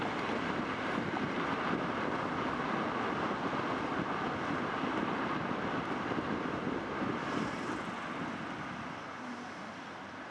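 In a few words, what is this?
traffic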